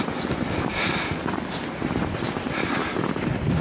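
Footsteps crunching through deep snow at an uneven walking pace, with a louder step near the end.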